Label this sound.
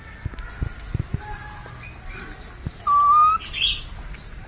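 bird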